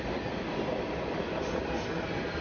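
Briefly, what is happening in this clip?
Freight train cars rolling past close by: a steady loud rumble of steel wheels on rail with clickety-clack.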